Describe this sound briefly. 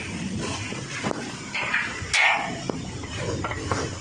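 A rusty iron gate's sliding bolt latch being worked open.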